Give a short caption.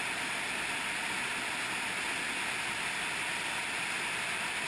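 Underground cave stream rushing over small waterfalls and rapids in a limestone streamway: a steady, even rush of water.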